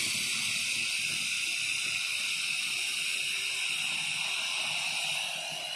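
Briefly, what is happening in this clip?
A stream of running water pours into a pot of whole fish, rinsing them, with a steady hiss as the pot fills and foams.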